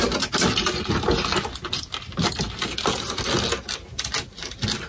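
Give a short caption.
Plastic toy packaging being handled and pulled apart: irregular crackling, crinkling and small clicks.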